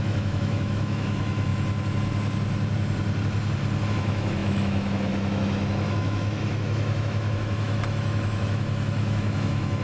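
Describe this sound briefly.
Dutch Dragon EC9045 tractor-PTO-driven wood chipper running steadily under load as branches are fed in, a loud continuous mechanical drone with the tractor engine beneath it.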